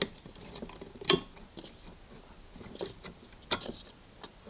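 Small clicks and rattles of plastic electrical connectors being worked off the terminals of a dishwasher heating element, with two sharper clicks as the plugs come loose.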